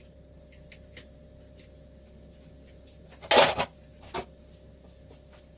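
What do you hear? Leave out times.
Scattered metal clinks and knocks of tools being handled on a cast transmission housing.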